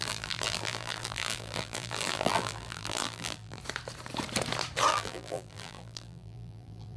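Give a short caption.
Crinkling and crackling of a padded paper mailer being handled and pulled out of a cardboard box.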